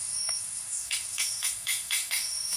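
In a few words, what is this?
insects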